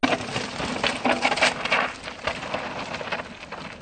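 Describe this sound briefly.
Mountain bike tyres skidding and crunching over loose gravel and rock on a steep enduro descent, with many sharp clicks and knocks of stones and the bike rattling over them.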